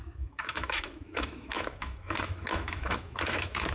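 Pages of a glossy magazine being turned one after another: a quick, uneven run of short paper flicks and rustles.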